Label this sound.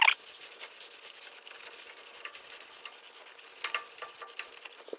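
cleaning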